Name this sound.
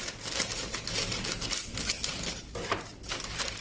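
foil pouch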